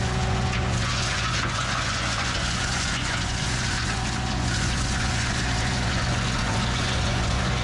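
Green Climber LV600 remote-controlled tracked slope mower running steadily, its engine hum under the noisy whirr of the flail mulching head shredding olive tree branch trimmings.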